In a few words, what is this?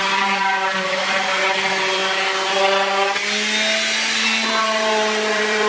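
orbital sander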